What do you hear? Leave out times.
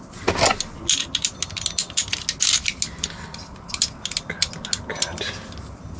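Small metal lock parts and keys clicking and clinking as a lock cylinder is handled and worked with a hand tool: a string of sharp metallic clicks.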